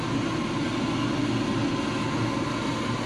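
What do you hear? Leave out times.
Steady whirring hum and hiss of a running fan, with a few faint steady tones in it.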